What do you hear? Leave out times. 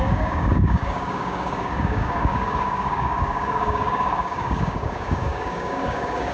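A steady mechanical drone from a machine running.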